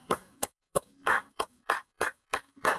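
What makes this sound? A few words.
hand clapping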